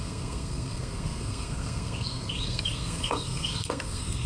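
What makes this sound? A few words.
ambience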